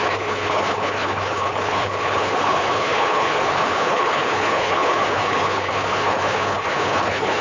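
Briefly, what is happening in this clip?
350 CID V8 MerCruiser inboard/outdrive engine running steadily with the boat under way, a constant drone with a thin high tone running through it, over the rush of the churning wake.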